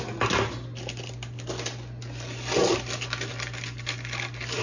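Parchment paper crinkling and a metal baking pan knocking against a wire cooling rack as a pan of baked bars is handled and tipped out. A couple of sharp knocks come just under half a second in, with further rustles about two and a half and four and a half seconds in.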